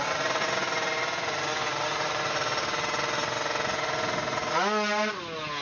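Two-stroke single-cylinder engine of a Kawasaki Ninja 150 drag bike held at high revs with a steady buzz, then blipped sharply up and down about four and a half seconds in and easing off in a slow falling pitch near the end.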